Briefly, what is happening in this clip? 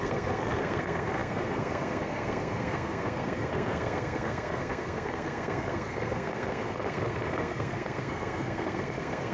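A car driving along a paved road: steady tyre and engine noise with no change in pace.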